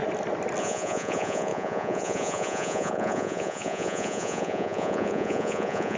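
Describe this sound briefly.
Water lapping and gurgling against the hull of a small fishing boat, a steady low wash.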